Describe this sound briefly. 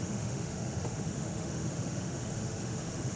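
Steady cabin noise of a de Havilland Canada DHC-6 Twin Otter's twin Pratt & Whitney PT6A turboprop engines and propellers as the plane taxis.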